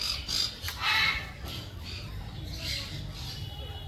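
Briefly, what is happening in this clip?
Cockatoo in a guava tree giving a few short harsh squawks while it chews at the branches.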